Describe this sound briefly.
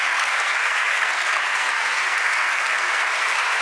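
A large audience applauding steadily.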